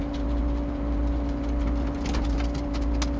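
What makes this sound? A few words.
screw handling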